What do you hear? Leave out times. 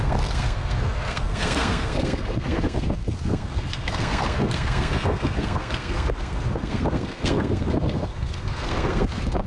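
Strong wind buffeting the microphone over choppy lake water splashing around an inflatable kayak as it is paddled, with irregular splashes.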